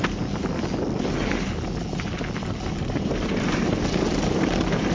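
Wind buffeting the microphone of a handlebar-mounted camera as a mountain bike rolls down a dirt trail, a steady low rumble with the tyres on the dirt, and a few faint clicks and rattles.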